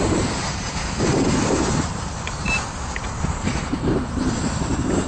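Gusty wind buffeting the microphone, a rumbling noise that swells and fades, loudest near the start and again about one and a half seconds in.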